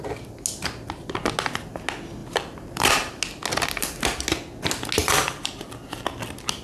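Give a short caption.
Small clear plastic component bags crinkling as they are handled and one is pulled open.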